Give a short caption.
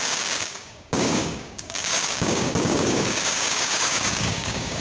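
Aerial fireworks bursting.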